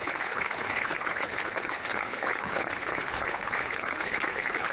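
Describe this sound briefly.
An audience applauding, a dense and steady clapping.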